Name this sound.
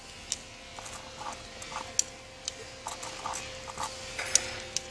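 revolver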